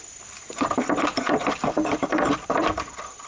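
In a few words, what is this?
wood chopping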